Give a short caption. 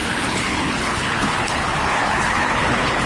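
Road traffic passing: a steady rumble that swells and fades several times.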